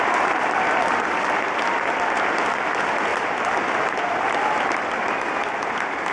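Large stadium crowd applauding, a dense wash of clapping that eases off slightly toward the end.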